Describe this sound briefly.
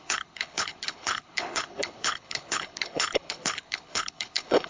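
Steel hand hammer beating on a steel punch set against a truck differential assembly to knock it apart.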